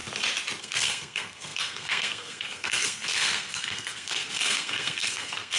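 Gift packaging being opened by hand: irregular rustling and crinkling of paper and plastic, with sharp crackles every half second or so.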